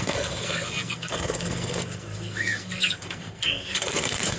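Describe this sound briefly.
Young budgerigars fluttering their wings inside a wire cage as they are caught by hand.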